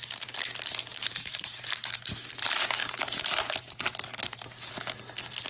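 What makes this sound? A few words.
card pack wrapper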